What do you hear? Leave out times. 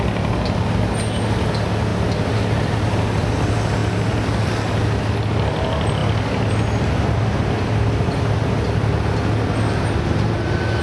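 Inboard diesel engines of abras, wooden water taxis, running steadily at low speed: a constant low drone.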